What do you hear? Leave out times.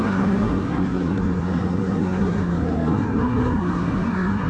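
Ski-Doo 550 snowmobile's two-stroke engine running at a steady cruising speed while riding.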